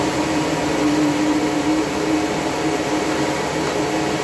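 Cooling fans of running Antminer ASIC mining rigs: a loud, steady rush of air with a steady hum underneath.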